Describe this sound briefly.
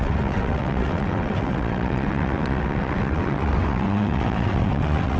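A truck engine running steadily.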